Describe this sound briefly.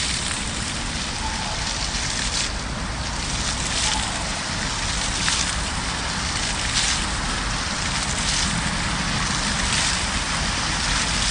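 Fountain jets splashing into the basin and water spilling over its rim: a steady rushing of water.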